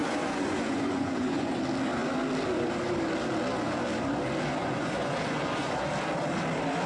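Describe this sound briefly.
A pack of dirt late model race cars racing laps, their V8 engines running together as a loud, steady drone, with pitches wavering up and down as the cars go through the turns.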